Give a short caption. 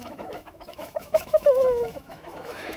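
Gamecock rooster crowing.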